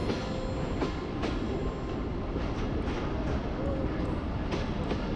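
A moving passenger train heard from on board: the steady rumble of the wheels on the track, with irregular clacks as the wheels pass over rail joints.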